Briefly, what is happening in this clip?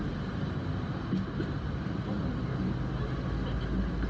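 Ambience of a crowded meeting room.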